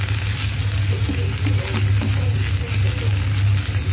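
A stir-fry of green beans, fried tofu and chilli sizzling in a coated wok, stirred continuously with a wooden spatula that scrapes across the pan. A steady low hum runs underneath.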